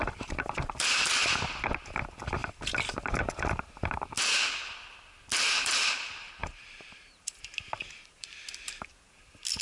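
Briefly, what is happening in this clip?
A 9mm CZ SP-01 Shadow pistol firing a string of shots, many in quick pairs, spread through a moving stage run. Between the shot groups there are quieter clicks and handling noise.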